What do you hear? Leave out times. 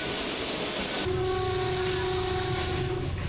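Train running and growing steadily louder.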